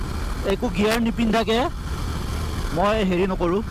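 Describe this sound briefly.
A man talking while riding, over a steady low rumble of wind and engine noise from the moving motorcycle.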